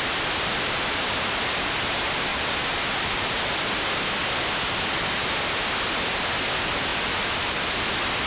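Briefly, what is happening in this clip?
Loud, steady static hiss from an analog FPV video receiver picking up no signal, so the DVR records only noise.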